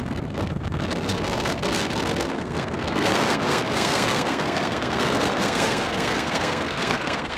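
Strong storm wind blasting across the camera microphone, a loud, steady rush that grows stronger and brighter about two and a half seconds in.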